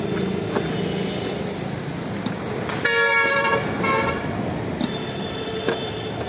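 A car horn honks twice near the middle, a longer honk then a short one, over steady street noise. A few sharp clicks come from a long-handled hand riveter fixing a high-security number plate to a car's front bumper.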